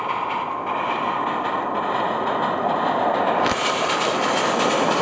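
A 7¼-inch gauge American-style miniature steam locomotive running along the track, heard from the driving position: a steady, dense rush of running noise from the engine and its wheels on the rails, growing slightly louder.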